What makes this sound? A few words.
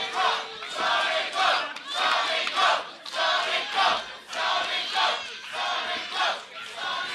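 crowd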